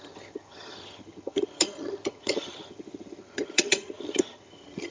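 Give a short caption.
Rabaconda manual motorcycle tire changer being levered: the steel lever and mount head clicking and clacking against the wheel rim in about six short clusters as the bead of a stiff rear tyre is forced over the rim.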